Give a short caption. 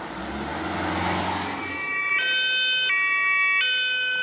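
Road and engine noise of passing vehicles, including a heavy truck.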